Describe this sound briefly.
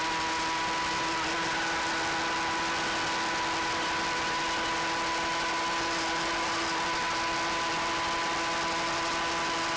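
Go-Ped GSR25 scooter's small two-stroke engine, fitted with a new exhaust pipe, running at a steady high pitch under throttle as the scooter cruises.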